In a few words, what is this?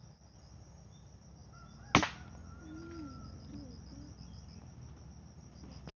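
air rifle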